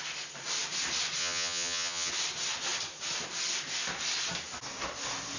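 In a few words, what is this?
scrubbing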